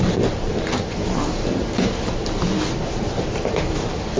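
A knife scraping along the tape and cardboard of a parcel as it is cut open, with a few sharp, irregular knocks from the box being handled.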